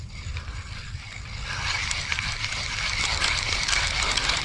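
Spinning reel cranked to retrieve a cast lure: a whirring with fine rapid clicking that starts about two seconds in and grows louder, over a low wind rumble on the microphone.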